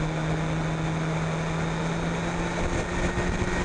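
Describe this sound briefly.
Honda CBR sportbike engine running at steady cruising revs, heard from on the bike with wind and road noise.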